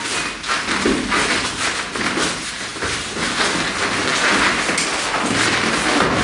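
Scuffling of a hand-to-hand grappling drill: shuffling feet, rustling clothing and small knocks, with indistinct voices and short utterances among the partners.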